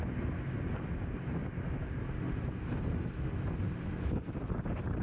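Wind buffeting the microphone on a small open motorboat under way, over the boat's motor and water rushing against the hull. A steady, dense rumble.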